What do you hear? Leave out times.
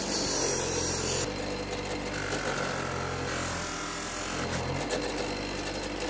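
Bench polisher motor running steadily while a metal clamp bracket is held against its spinning buffing wheel.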